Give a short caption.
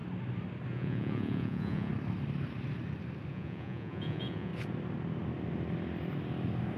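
Steady low engine drone with several held tones, over outdoor wind noise.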